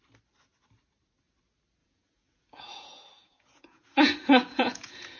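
A red fabric-covered Esterbrook pen case is opened with only faint ticks of handling. About two and a half seconds in comes a breath in, and then a woman's breathy exclamation of delight, an 'oh' broken into three quick pulses.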